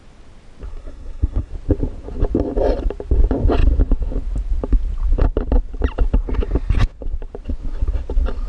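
Water sloshing and slapping against a GoPro's waterproof housing held at the waterline, with a low rumble and irregular sharp knocks.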